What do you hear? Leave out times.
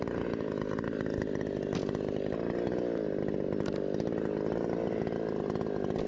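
Top-handle chainsaw engine in the tree.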